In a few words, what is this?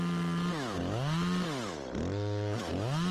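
chainsaw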